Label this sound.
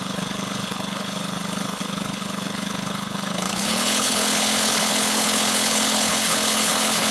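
small engine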